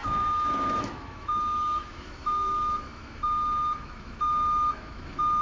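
Heavy vehicle's reversing alarm: a single high steady beep repeating about once a second, over a low engine rumble.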